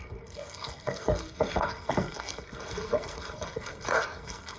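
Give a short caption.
A metal spoon stirring a thick ham salad in a stainless steel mixing bowl. It scrapes through the mixture, with irregular clinks of the spoon against the bowl.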